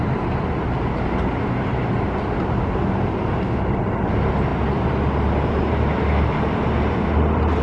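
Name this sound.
subway train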